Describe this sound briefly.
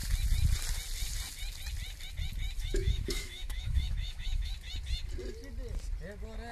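Wind buffeting the microphone in an open field.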